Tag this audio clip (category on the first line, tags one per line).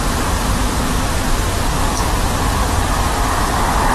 Soundscapes > Nature
nature
field-recording
soundscape
alice-holt-forest
raspberry-pi
natural-soundscape
phenological-recording